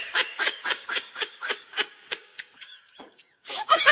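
High-pitched giggling laughter in quick, rapid bursts, about five a second, that trail off about three seconds in, then break out again loudly near the end.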